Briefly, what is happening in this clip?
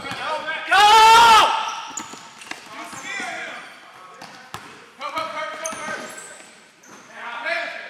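Indoor basketball game in a gym hall: a ball bouncing on the hardwood-style court, sneakers squeaking and players calling out.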